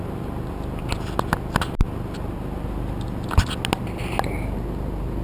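Handling noise as the camera is picked up and moved: a scatter of light clicks and knocks, with a sharp click about two seconds in and a few more near the end.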